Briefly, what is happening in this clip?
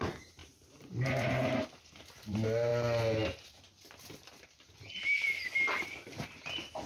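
Sheep in a flock bleating.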